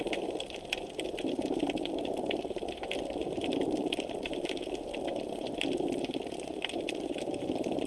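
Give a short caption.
Underwater sound picked up by a camera resting on the seabed.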